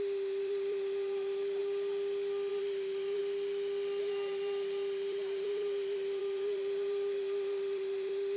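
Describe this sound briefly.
Small CNC router spindle running with a steady whine while its tapered engraving bit cuts a relief pattern into wood.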